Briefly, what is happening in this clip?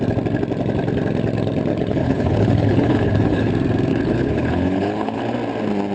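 Engine of a vintage 1970 Hustler 6x6 ATV running steadily while driving over rough trail.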